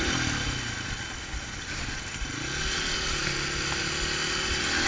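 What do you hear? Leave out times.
Dirt bike engine running as the bike rides a gravel road, its pitch rising and falling with the throttle.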